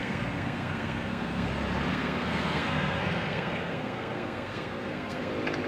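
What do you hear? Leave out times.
Honda TMX 125 Alpha's single-cylinder four-stroke engine running during a tune-up, its speed shifting.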